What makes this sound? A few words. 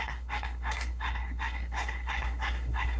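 dog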